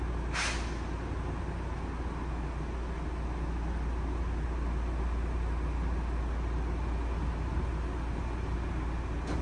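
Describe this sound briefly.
Inside a Sotetsu 9000 series train with Hitachi IGBT-VVVF inverter control: faint inverter tones and a short falling whine as the train brakes to a stop over a steady low hum.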